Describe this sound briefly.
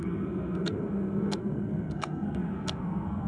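City ambience: a steady low traffic rumble.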